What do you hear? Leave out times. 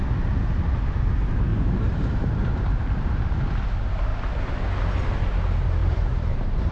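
Steady, loud road and wind noise inside a moving car.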